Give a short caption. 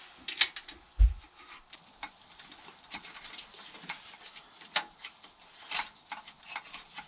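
Hand tools and metal parts clicking and clinking irregularly against a Yamaha Moto 4 YFM225 ATV engine being worked on around its timing chain tensioner.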